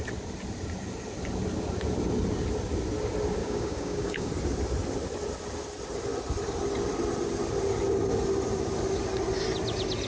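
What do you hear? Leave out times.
Outdoor background.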